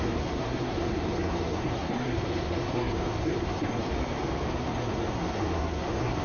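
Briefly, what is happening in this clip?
Boeing 737-800's CFM56-7B jet engines at takeoff thrust on a wet runway.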